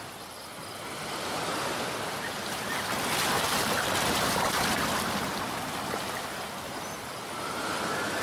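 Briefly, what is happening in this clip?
Waves washing onto a shore.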